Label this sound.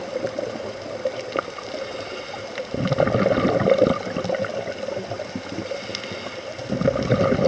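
diver bubbles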